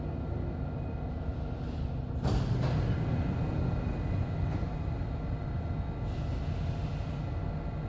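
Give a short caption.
Inside an SMRT CT251 metro train car standing at a station.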